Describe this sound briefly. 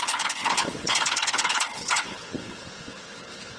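Underfloor control equipment of an Ichibata Electric Railway 3000-series train operating.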